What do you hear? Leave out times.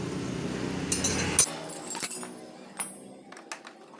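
Honda Astrea Grand's single-cylinder four-stroke engine idling rough with a 'klotok klotok' knock, caused by a loose magneto flywheel nut and a stray bolt rattling inside the magneto cover.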